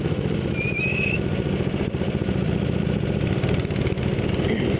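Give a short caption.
Go-kart engine heard from the driver's seat, running at steady high revs.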